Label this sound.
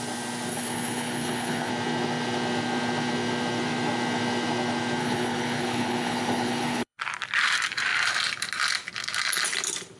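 screws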